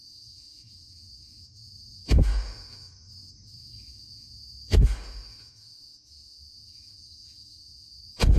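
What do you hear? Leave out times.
Four .22 LR rifle shots, Eley Contact rounds from a CZ 457 MTR bolt-action.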